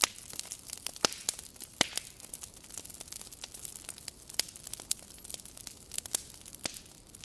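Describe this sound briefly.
Small wood fire crackling.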